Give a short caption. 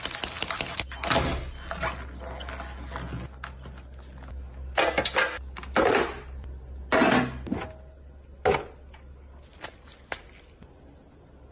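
Close-up handling of lobster and other food with tongs and gloved hands.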